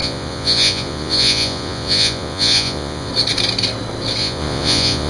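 Paring knife scraping the skin off a Jerusalem artichoke (sunchoke) in short, faint strokes, about two a second.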